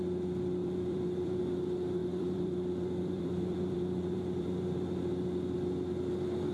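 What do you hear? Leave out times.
Cabin drone of a Bombardier Dash-8 Q400's twin turboprop engines and six-bladed propellers during the climb after take-off.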